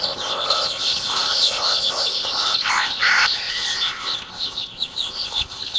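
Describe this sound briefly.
A crowd of young chickens peeping densely and rapidly, mixed with lower clucking calls that glide downward.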